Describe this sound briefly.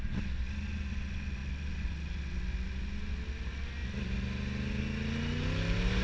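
2015 Yamaha R1's crossplane inline-four engine, heard from on the bike, its revs rising and falling as the rider accelerates and eases off through bends, with wind rushing over the microphone.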